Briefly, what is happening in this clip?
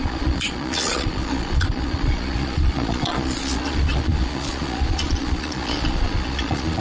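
Close-up wet squishing of rice and dal being mixed by hand on a steel plate, along with chewing, with a few sharp clicks.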